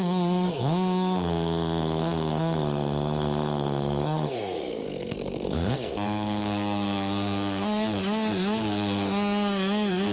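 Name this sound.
chainsaw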